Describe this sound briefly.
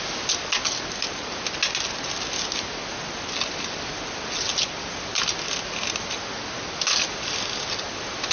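Thin metal chain clinking in short, irregular clicks and little jingles as it is handled and laid onto a picture board.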